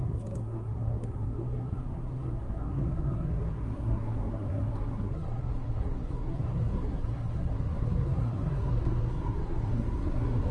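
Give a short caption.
Bentley Continental Flying Spur's twin-turbo W12 under full-throttle acceleration, heard from inside the cabin. The engine note rises steadily and drops sharply at each automatic upshift.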